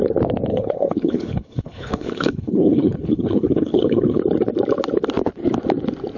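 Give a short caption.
Muffled underwater sloshing and gurgling of water moving around a submerged waterproof camera, heard through its own microphone, with many small knocks and scrapes from the camera body being handled.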